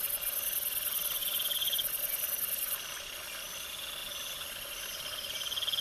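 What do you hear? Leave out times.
Night chorus of repeated animal calls.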